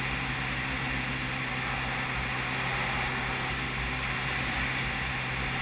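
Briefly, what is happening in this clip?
ATV (quad bike) engine running at a steady speed while riding along a gravel trail.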